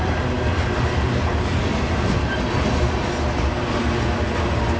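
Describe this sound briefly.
Freight train of covered hopper cars rolling past: a steady rumble of steel wheels on rail, with irregular clicks and clanks of wheels passing over rail joints.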